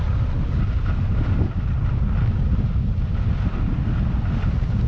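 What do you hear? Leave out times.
Wind buffeting a GoPro's microphone on a skier moving downhill, a steady low rumble, with the hiss of skis running over groomed snow.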